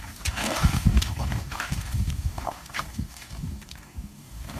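Bare feet squelching and splashing through wet mud and shallow water, a run of uneven steps that is busiest about a second in.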